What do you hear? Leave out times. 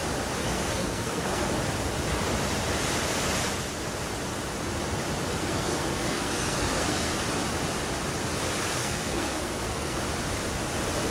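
Sea surf.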